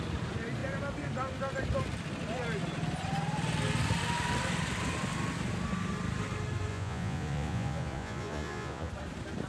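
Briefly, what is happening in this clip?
Busy road traffic: vehicle engines running with several short horn toots, among the chatter of people walking by.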